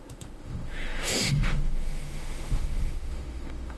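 A short breathy laugh, mostly exhaled air, about a second in, with a few faint computer-mouse clicks around it.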